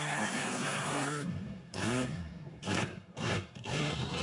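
High-performance speedboat engine running hard at a steady pitch, then, about one and a half seconds in, dropping and surging up and down in a series of short revs, about two a second, as the boat runs over rough water.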